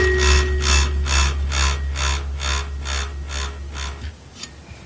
Sound effects > Other mechanisms, engines, machines
Heavy Spring 04
garage, noise, spring